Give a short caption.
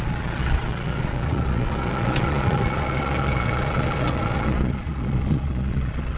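New Holland T4.75 tractor's diesel engine idling steadily while the tractor stands still.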